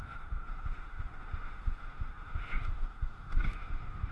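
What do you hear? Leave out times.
Downhill mountain bike running fast down a rough gravel trail: steady wind buffeting on the action camera's microphone over the rumble of the tyres, with scattered knocks and clatter as the bike hits bumps.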